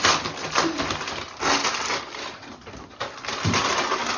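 Plastic balloon packaging crinkling and rustling in irregular bursts as packs are torn open by hand and with teeth.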